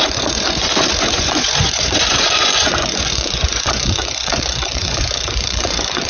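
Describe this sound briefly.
Bicycle rear wheel, its inner tube removed, spun by hand with the chain turning.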